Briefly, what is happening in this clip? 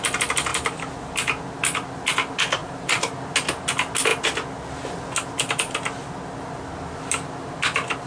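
Keys of a Maxtill TRON G610K Falcon mechanical keyboard being pressed: scattered single key clicks and short runs of quick keystrokes, with pauses between.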